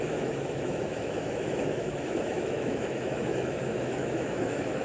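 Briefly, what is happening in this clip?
Steady rush of a fast-flowing river current, an even noise with no distinct events.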